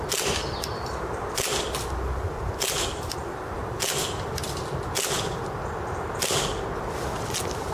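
Tokyo Marui plastic-frame 1911 gas blowback airsoft pistol firing propane-powered single shots at a steady pace, about seven sharp cracks a little over a second apart. Each crack is followed by a fainter click.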